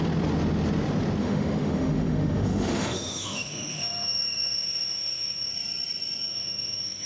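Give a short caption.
Freight train's container flat wagons rolling past with a rumble.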